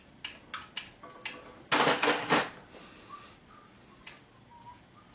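Small mallet tapping metal parts on the main shaft inside a Bernina 217 industrial sewing machine's arm to knock them loose, with short metallic clinks and rings. There are a few single taps, then a quick cluster of four louder strikes about two seconds in, then two faint taps later on.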